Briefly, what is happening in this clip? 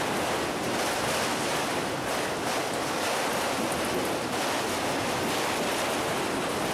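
A freight train of autorack cars rolling past: a steady, loud rush and rumble of steel wheels on rail.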